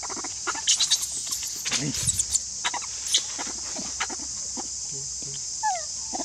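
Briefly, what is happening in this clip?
Steady high drone of insects in the forest.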